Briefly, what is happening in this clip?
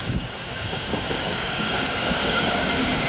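Thameslink Class 700 electric multiple unit running along the platform close by: a steady rush and rumble of the train on the rails.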